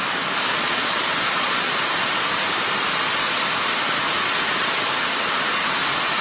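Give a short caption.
Model jet turbine running up to its full set speed of about 120,000 rpm on a thrust test stand.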